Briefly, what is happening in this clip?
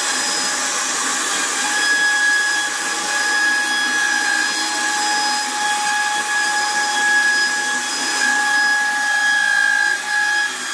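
CNC router spindle running with a steady high whine while its carving bit cuts into a wooden panel, the cutting noise swelling and easing as the bit moves through the wood.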